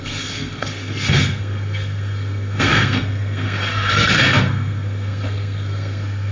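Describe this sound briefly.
Kitchen handling sounds over a steady low hum: several knocks and clatters.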